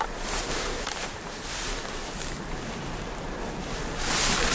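Wind and rustling on a handheld microphone while someone walks through grass, with a few light clicks. A louder rush of wind noise comes near the end.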